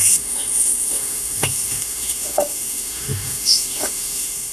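Whole peeled onions and carrot chunks set down one at a time in a hot cast-iron kazan: about five light knocks as they land, over a faint sizzle as they start to fry.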